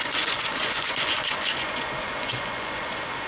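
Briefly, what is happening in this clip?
Small screws being turned into the plastic-and-metal underside of an HP TC1100 tablet with a small screwdriver: light, irregular ticks and clicks of the driver and screws, in three spells with short pauses between.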